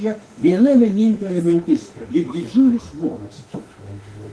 Lithuania, Juknenai, poetry event
lithuanian poet Algimantas Baltakis speaks
12 June 2011